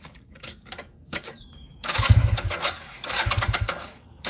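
Small motorcycle being kick-started: a few clicks and knocks, then from about two seconds in three short bursts of the engine turning over and sputtering, each dying away without catching.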